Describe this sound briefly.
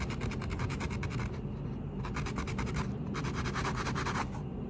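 An art tool scratching and rubbing across a drawing surface in short irregular strokes.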